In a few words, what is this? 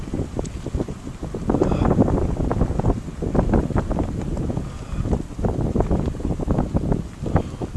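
wind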